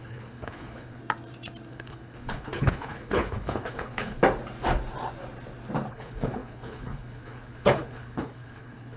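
A trading-card box and cards being handled and cleared off a table mat: a scattered series of soft knocks, taps and rubs, over a steady low hum.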